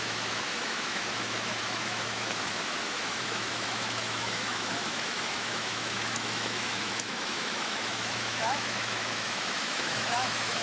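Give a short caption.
Steady rush of water from a small garden waterfall spilling over rocks into a pond.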